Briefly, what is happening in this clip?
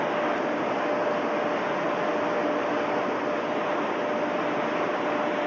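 Steady industrial din of a glass container plant's production machinery: an even rushing noise with a constant hum running through it.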